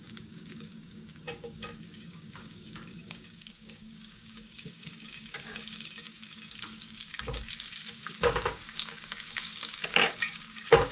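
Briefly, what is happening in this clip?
Bacon sizzling in a non-stick frying pan on a portable butane stove.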